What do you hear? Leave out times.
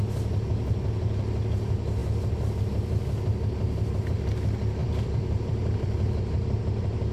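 Caterpillar C13 diesel engine of a NABI 40-SFW transit bus, heard from the rear seat inside the bus, running steadily with a deep drone that holds one pitch, neither revving up nor dropping off.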